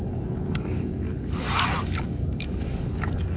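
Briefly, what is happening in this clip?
Steady wind rumble and water noise around a plastic fishing kayak.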